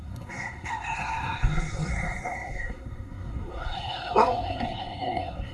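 A rooster crowing twice in two long calls, the second rising at the start, then held and falling off at the end, over a low rumble.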